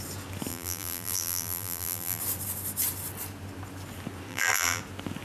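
Sesame seeds pattering faintly as they are sprinkled over flour and spices in a steel bowl, then a short, louder clatter about four and a half seconds in.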